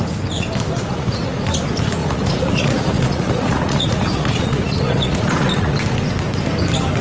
福和運動公園, Yonghe Dist., New Taipei City - Basketball court
Basketball court, Traffic Noise
Zoom H4n
Yonghe District, 福和橋機車專用道, 20 May 2011, 20:57